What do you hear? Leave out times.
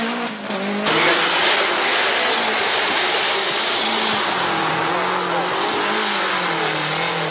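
Group A rally cars' turbocharged four-cylinder engines (Mitsubishi Galant VR-4, Toyota Celica GT-Four, Lancia Delta Integrale) revving hard on gravel. The pitch climbs and drops over and over with each gear change and lift as the cars pass one after another.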